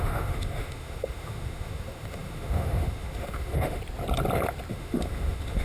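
Muffled underwater water noise picked up by a camera held underwater while snorkeling: a low rumble of moving water, with a few brief louder swishes in the second half.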